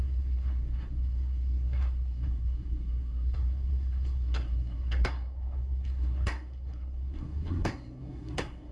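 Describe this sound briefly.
Hand-pumped hydraulic shop press being worked to push a pinion gear down through its bearing in a bearing splitter.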